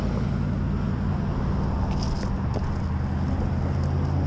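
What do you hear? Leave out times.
Steady rumble of wind on a chest-mounted camera's microphone, with tyre noise, as a BMX bike is ridden along a road beside passing car traffic.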